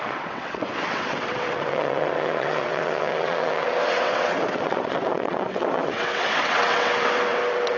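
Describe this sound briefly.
Wind-driven lake waves surging and splashing against shoreline boulders, with strong wind buffeting the microphone.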